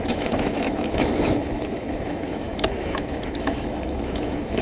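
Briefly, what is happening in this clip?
Bicycle coasting fast down an asphalt road: a steady rush of wind and tyre noise.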